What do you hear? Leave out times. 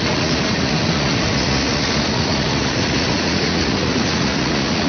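Freight train cars rolling steadily past: continuous rumble and rattle of steel wheels on rail, with a faint thin wheel squeal joining in during the later part.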